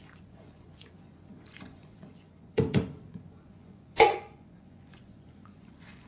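Evaporated milk dripping and running from a tipped can into a pot of cooking rice, tailing off. A soft double knock comes about two and a half seconds in, then a single sharp knock, the loudest sound, about a second later.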